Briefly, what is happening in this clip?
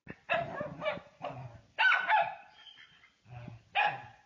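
A dog barking.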